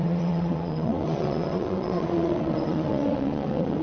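Ride noise inside a moving passenger vehicle: a steady rumble under a motor whine that rises in pitch about a second in as the vehicle picks up speed, then slowly sinks.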